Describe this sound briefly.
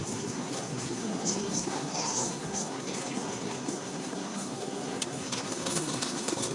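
Automatic car wash heard from inside the car.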